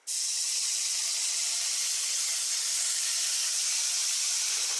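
Water poured into a hot skillet of rice toasted in butter, hissing and sizzling as it flashes to steam. It starts suddenly about a quarter second in and stays loud and steady.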